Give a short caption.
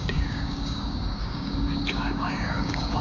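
A man whispering a prayer, faint, over a steady low background rumble.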